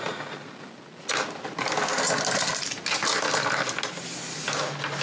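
Plastic pens and markers clattering against each other and the tabletop as a handful is gathered up, with a sharp click about a second in followed by a few seconds of continuous rattling.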